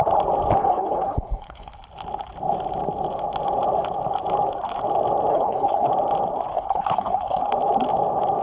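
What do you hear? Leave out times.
A snorkeler breathing in and out through a snorkel, picked up very close by a camera mounted on the snorkel.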